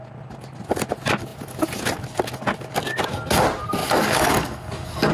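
Scissors snipping through the sealed edge of a cardboard toy box, a string of sharp clicks and snips, then the box being pulled open with a louder rasping rustle of cardboard and plastic packaging about midway.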